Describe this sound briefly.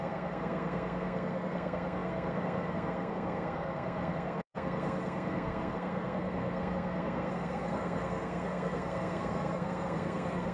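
A boat's diesel engine droning steadily with a strong low hum.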